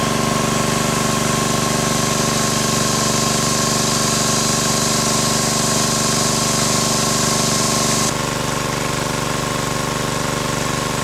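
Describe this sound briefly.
Small engine of a portable water pump running steadily, with water gushing from its discharge hose. The sound shifts abruptly a few times.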